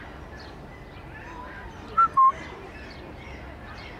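A bird calls two short, loud, clear notes in quick succession about halfway through, the second slightly lower in pitch, over faint background bird chirping.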